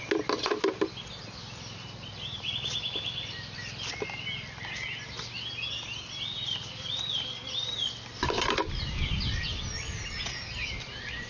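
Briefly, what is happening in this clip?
Small birds chirping and twittering continuously, over a faint steady low hum.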